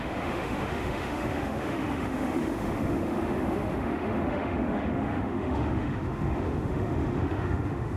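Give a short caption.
Steady roar of a formation of BAE Hawk T1 jet trainers, each with a single Adour turbofan, flying overhead.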